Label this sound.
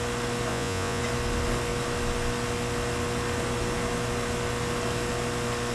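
electrical hum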